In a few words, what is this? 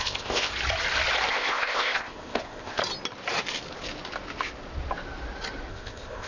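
water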